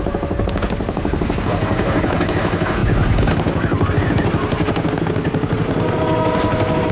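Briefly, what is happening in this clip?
Helicopter rotor blades beating in a fast, steady chop as the helicopter comes in low to land beside a train.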